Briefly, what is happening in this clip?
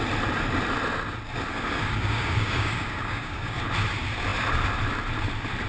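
A snowboard sliding over packed, chopped-up snow makes a rushing scrape, mixed with wind on the camera microphone.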